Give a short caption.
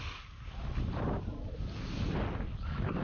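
Skiing downhill filmed on a helmet camera: wind buffeting the microphone and skis hissing and scraping through snow, loudness surging and dropping in uneven waves through the turns.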